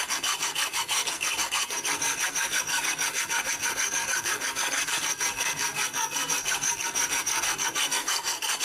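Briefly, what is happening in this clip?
A hand file stroking back and forth along the edge of an old steel axe head clamped in a vise, sharpening the blade. A few faint clicks come first.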